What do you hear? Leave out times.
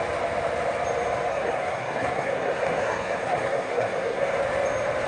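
O scale model trains running on the layout: a steady whir and rumble of the locomotive motors and the freight cars' wheels rolling over the track.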